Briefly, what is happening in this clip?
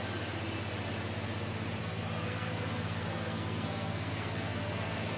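Steady low mechanical hum with an even wash of noise over it, unchanging throughout.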